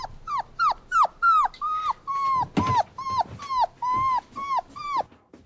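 A dog whining in a quick run of short, high, falling whines, about three a second, stopping about five seconds in.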